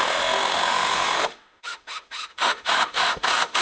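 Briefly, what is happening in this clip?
Cordless power driver running screws into framing lumber.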